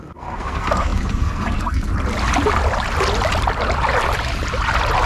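Shallow water lapping and fizzing at the edge of a shelly sand beach, with many small crackles over a steady low rumble.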